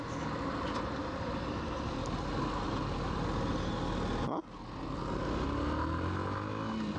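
Yamaha Factor 150 single-cylinder motorcycle engine running while riding, with wind rushing over the microphone. The sound drops briefly about four and a half seconds in, then the engine note rises steadily as the bike accelerates.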